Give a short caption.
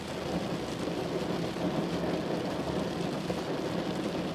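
Steady noise of a car driving in rain, heard from inside the cabin: rain on the car and its tyres on the wet road, with a low engine hum underneath.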